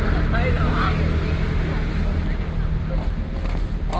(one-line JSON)
{"title": "內湖區湖濱里, Taipei City - Walk in the park", "date": "2014-05-04 10:09:00", "description": "Walk in the park, Walking along the lakeTraffic Sound", "latitude": "25.08", "longitude": "121.58", "altitude": "5", "timezone": "Asia/Taipei"}